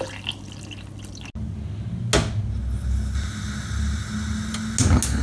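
Water poured from a plastic jug into a steel saucepan of diced pumpkin, faintly. After a cut comes a sharp click, then a faint steady high whine from the glass-top electric hob, with a quick run of clicks near the end.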